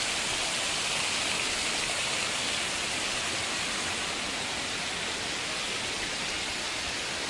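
Waterfall: water rushing in a steady, even stream of noise.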